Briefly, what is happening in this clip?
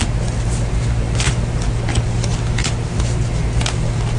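Baseball trading cards being leafed through and sorted by hand: scattered soft clicks and snaps of card edges, with a steady low hum underneath.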